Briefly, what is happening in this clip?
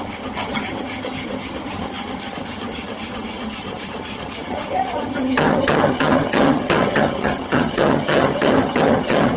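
Power hammer forging a red-hot steel bar, striking in a rapid, evenly spaced series of heavy blows.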